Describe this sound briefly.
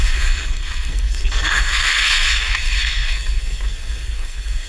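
Skis hissing through fresh powder snow.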